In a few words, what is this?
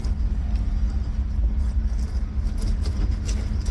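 cutlery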